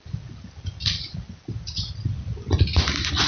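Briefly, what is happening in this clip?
Close rustling and scratching with a run of sharp clicks from the camera being handled and shifted, over a low rumble.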